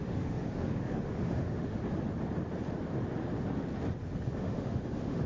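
Wind blowing across the camcorder microphone: a steady, gusty low rush.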